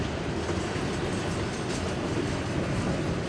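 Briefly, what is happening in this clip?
Double-stack intermodal well cars of a freight train rolling past, a steady noise of steel wheels running on the rails.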